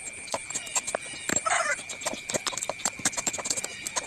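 A machete blade striking a mature coconut held in the hand, chipping the hard shell off the meat: irregular sharp knocks, about two a second.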